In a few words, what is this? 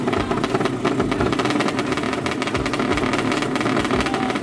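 motorcycle engine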